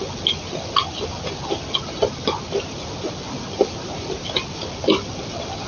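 Close-miked chewing of martabak telor, the stuffed egg-and-meat pancake: soft, irregular wet mouth clicks and smacks, with one louder click about four and a half seconds in.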